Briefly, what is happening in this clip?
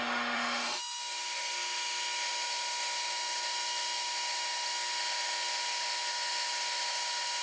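Milling machine cutting aluminium with a roughing end mill, a pass of about 25 thou to clean up a saw-cut face. The cut is a steady whine with many high ringing tones.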